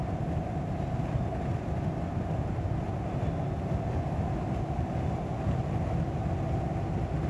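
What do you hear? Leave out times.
Steady road and engine noise inside a car's cabin at highway speed: a low, even drone with a constant hum above it.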